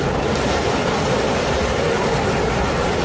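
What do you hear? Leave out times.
Artificial waves in a wave pool breaking and washing in, a steady roar of churning water.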